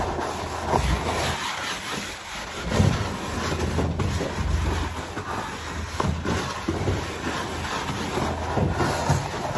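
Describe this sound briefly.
A cloth wiping across the top of a wooden sideboard.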